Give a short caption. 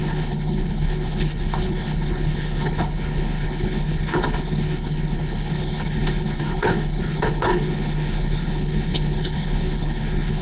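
Raw chicken gizzards and giblets being dropped by hand onto a metal pot of raw chicken pieces: a scattering of short, soft taps and clicks, some in quick clusters. A steady low hum runs underneath.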